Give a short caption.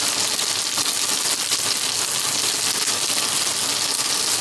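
Chicken wings and slider patties frying on a hot flat-top griddle: a steady sizzling hiss with scattered small pops and crackles of spitting fat.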